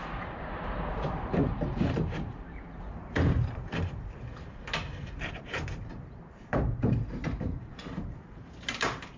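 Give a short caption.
Wooden boards and timbers knocking and banging as they are handled during manual demolition.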